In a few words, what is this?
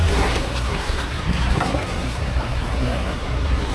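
paddle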